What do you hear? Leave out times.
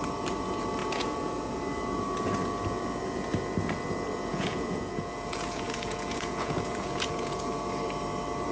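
Steady machine hum of mushroom grow-room equipment, holding several constant tones, with scattered light clicks and rustles as mushrooms are handled.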